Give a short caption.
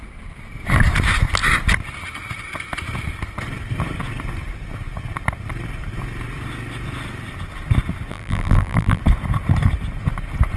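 Motor scooter riding along, its small engine running under steady wind and road noise on a handlebar-mounted camera.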